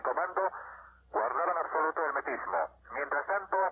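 Only speech: a newsreader reading a news report in Spanish, with short pauses about a second in and near the end. The voice sounds dull, with no high end, as on an old broadcast recording.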